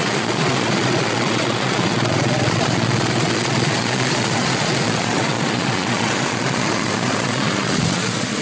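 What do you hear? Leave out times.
Steady city traffic noise of running engines, heard from a car in traffic.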